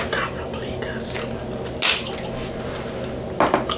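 Close-miked bubble gum chewing with a few sharp pops and clicks, the loudest about two seconds in and a quick pair near the end, and a brief crinkle of a gum wrapper just after a second in.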